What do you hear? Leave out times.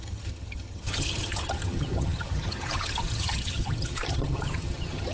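Inflatable boat moving along the water: water splashing and lapping against the hull.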